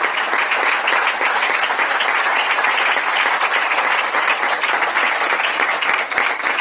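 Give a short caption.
A roomful of people applauding: a few scattered claps.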